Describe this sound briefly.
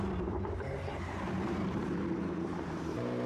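Modified car engine accelerating as it drives past.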